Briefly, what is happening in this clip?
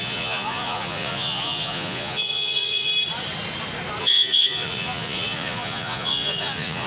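Busy street crowd chattering, with vehicle horns honking again and again, some short toots and some held longer.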